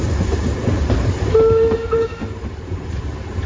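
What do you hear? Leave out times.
Steam-hauled passenger train of locomotive C17 974 running along the track, heard from an open coach verandah: a steady rumble of wheels on rails with clickety-clack.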